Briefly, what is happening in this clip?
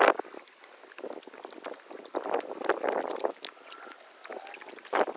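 Small waves lapping and gurgling at the lake's edge in uneven surges.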